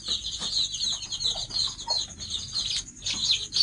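A brood of young Aseel and fighter chicks peeping faintly: many short, high, falling notes overlapping continuously, with one slightly louder peep near the end.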